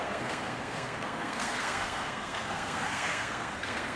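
Ice hockey arena ambience during play: a steady wash of noise from skates on the ice and the crowd, with a few sharp knocks.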